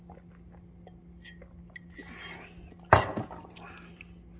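Small clinks from a ceramic coffee mug with a metal spoon in it being handled. About three seconds in comes one loud knock as the mug is set down on a granite countertop.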